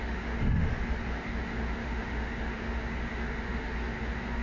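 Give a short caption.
Steady background hum with a constant low tone and a low rumble, of the kind a fan or air conditioner makes.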